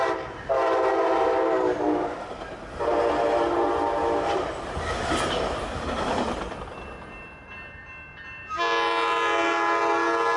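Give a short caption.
Coaster commuter train locomotive horns. Three long blasts open.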